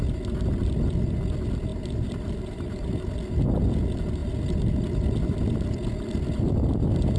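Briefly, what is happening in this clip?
Wind buffeting the microphone of a camera on a moving bicycle, a steady low rush mixed with tyre noise on pavement.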